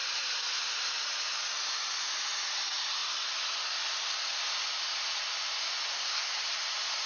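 Electric angle grinder with a diamond blade running steadily off the stone, not cutting: an even hiss that stays at one level.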